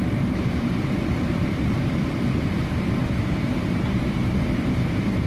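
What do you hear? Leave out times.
Steady in-flight cabin noise of a Boeing 787-8 airliner on approach: engine and airflow rumble, heaviest in the low end, with a faint high steady tone above it.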